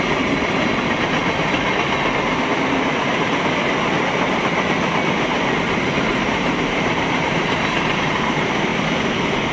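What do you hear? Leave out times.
Freight train cars (boxcars and covered hoppers) rolling past at speed: a steady noise of steel wheels running on the rails.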